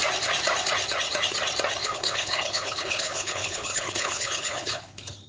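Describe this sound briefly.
Eggs and sugar being beaten by hand with a metal spoon in a glass bowl: a fast, steady run of scraping and clinking strokes.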